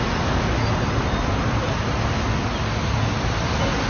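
Steady low rumble of city traffic with no distinct events.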